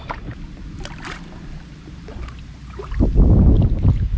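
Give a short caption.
Landing net being handled and water splashing as a thin-lipped mullet is netted beside a kayak, with scattered knocks and clicks.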